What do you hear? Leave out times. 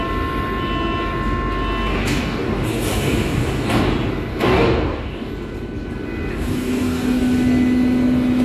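Berlin U-Bahn H01-series train at the platform.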